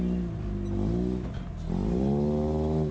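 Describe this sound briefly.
Off-road buggy engine revving up and down as the throttle is pressed and eased, its pitch rising and falling in about three surges.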